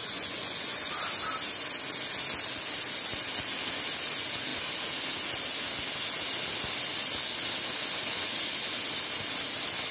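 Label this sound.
steam locomotive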